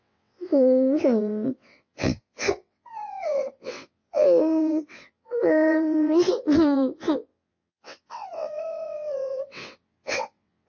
Speech > Solo speech
Young child or toddler crying
This is Dr Yemisi Ekor imitating a young child crying. Recorded in a room with minimal background sound on my iPhone 12, no processing. We use this sound to enhance realism of healthcare simulations. First used University of Ghana Medical Centre MTSC for SimPACT May 2025.
simulation, child, crying